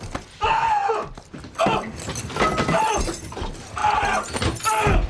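Two men grunting and yelling with strain as they grapple in a close-quarters fight, mixed with sharp crashes and impacts.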